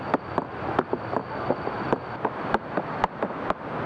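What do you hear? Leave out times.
A drink being stirred in a stainless steel camping cup.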